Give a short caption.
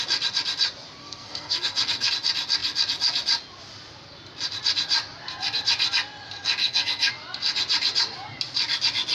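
Small needle file rasping on a steel fishing hook, sharpening its point and barb with rapid back-and-forth strokes. The strokes come in several bursts separated by short pauses.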